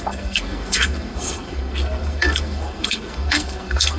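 People eating: scattered small clicks and crunches of chewing and utensils, over a low rumble.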